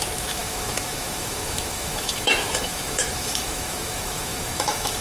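Metal garlic press squeezed to mince garlic cloves, giving scattered light clicks and clacks, the sharpest about two and a half seconds in.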